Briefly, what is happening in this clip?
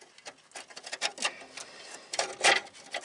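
Irregular scraping, rubbing and light clicking of a metal brake line being worked by hand along a rusty vehicle underbody.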